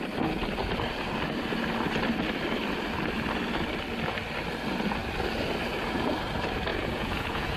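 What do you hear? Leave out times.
Mountain bike descending a rough dirt and rock trail: a steady rush of tyre and riding noise with the bike rattling and knocking over rocks throughout, a few sharper knocks standing out.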